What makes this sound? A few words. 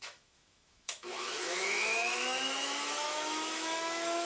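jointer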